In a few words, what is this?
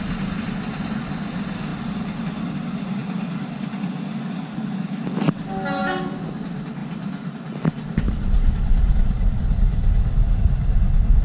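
train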